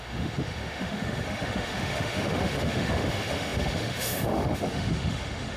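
Pair of Taiwan Railway diesel locomotives running light as they pass close by: steady engine rumble with wheels clattering on the rails. A brief, louder burst about four seconds in is the loudest moment.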